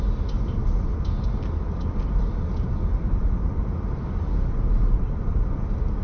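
Steady low rumble of a car's engine and road noise heard from inside the cabin, with a few faint, irregular light clicks.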